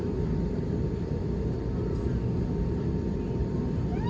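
Cabin noise of an Airbus A320neo taxiing, heard from a window seat: a steady low engine and airframe rumble with a faint steady tone above it. Near the end there is a short call that rises and falls, like a voice.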